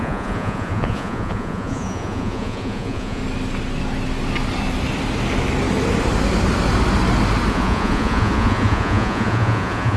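Road traffic on a street: steady engine and tyre noise, with a vehicle's low engine hum growing louder from about halfway through.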